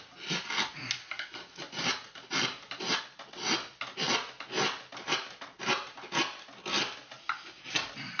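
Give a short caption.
Hand gouge cutting into a woodcut relief block.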